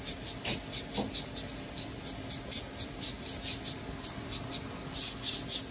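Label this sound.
paintbrush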